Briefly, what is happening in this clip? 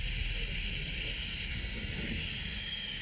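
Steam tank locomotive's safety valve blowing off.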